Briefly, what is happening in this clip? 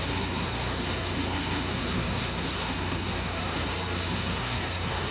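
Wood-Mizer LT40 band sawmill running steadily as its blade cuts through an oak log.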